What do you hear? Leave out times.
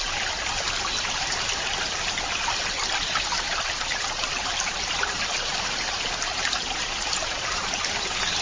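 Steady, even rush of flowing water, like a stream or trickle.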